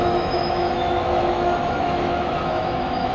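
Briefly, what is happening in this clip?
Open steel freight wagons rolling slowly past, their wheels rumbling on the rails and squealing.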